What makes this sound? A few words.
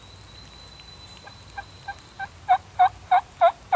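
turkey call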